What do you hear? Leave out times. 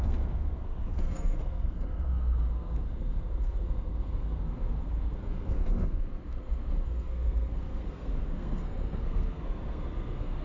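Interior of an Optare MetroDecker EV electric double-decker bus on the move: a steady low rumble from road and body, with the electric drive's whine rising and falling as the bus speeds up and slows. Short rattles and clicks from the bodywork now and then.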